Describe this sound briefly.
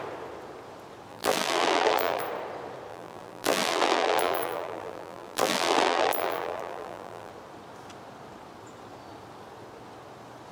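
Colt AR-15 A2 rifle firing 5.56 NATO rounds in single, unevenly paced shots, eight in all. Each shot is a sharp crack with a long echoing tail.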